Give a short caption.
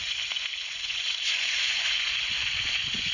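Whole whiting sizzling as they fry in hot oil in a pan. The loud sizzle starts suddenly as the fish go into the pan and keeps on steadily.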